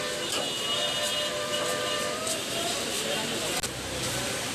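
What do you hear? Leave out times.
Steady city traffic noise with people's voices nearby.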